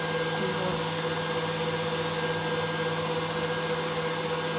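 Electric mixer running steadily as it whips egg whites and apple purée, a constant even hum that holds one pitch.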